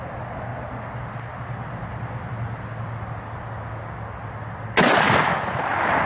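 A single .243 rifle shot about five seconds in: a sharp crack followed by a long echo that slowly fades. Before it, only a steady low hum in the background.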